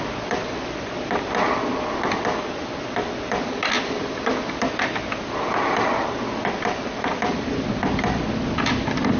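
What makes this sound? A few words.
dishwasher buttons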